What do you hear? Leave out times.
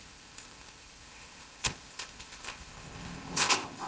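Mated rabbits shifting about in a wire cage: a scatter of light clicks and rattles from the wire floor and sides.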